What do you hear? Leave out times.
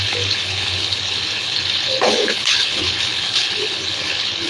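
Sliced onions frying in hot oil in a pan, a steady quiet sizzle, stirred with a wooden spoon.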